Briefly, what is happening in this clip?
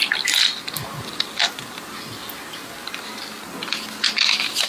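Kitchen food-prep sounds: a spoon clinking and scraping against ice cubes in a plastic cup, heard as a string of sharp clicks.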